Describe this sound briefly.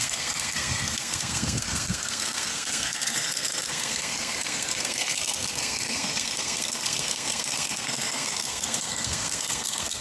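Battery-powered toy ride-on motorcycle running, its electric motor and gearbox whining steadily while its plastic wheels roll over wet pavement and grass.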